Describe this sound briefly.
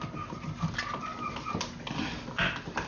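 Handling noise of electrical wiring at a plastic wall box: scattered clicks, taps and rustles as insulated wires and plastic wire nuts are pushed and moved about.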